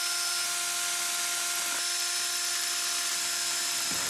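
Ridgid drill running at a steady speed, its motor whining evenly as it drills a mounting hole in the car's body panel.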